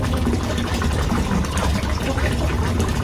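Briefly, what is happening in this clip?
Water jetting from a hose pipe into a shallow cement tank.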